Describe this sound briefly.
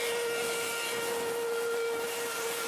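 Steam locomotive whistle blowing one long, steady blast at a single pitch over a loud hiss of steam.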